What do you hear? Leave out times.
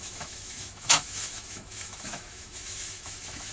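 Kitchen handling noises: a few scattered knocks and clicks as containers are moved and a fridge is opened.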